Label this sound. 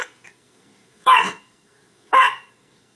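dog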